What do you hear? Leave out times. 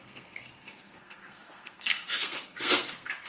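Close-up eating sounds: a man chewing a mouthful of fried popcorn chicken wrap, with irregular wet mouth clicks and smacks, and fingers picking breaded crumbs off a wooden cutting board.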